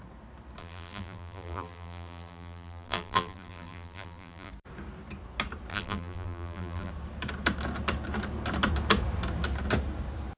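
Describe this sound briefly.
A drill driver spins a coarse 60-grit whetstone.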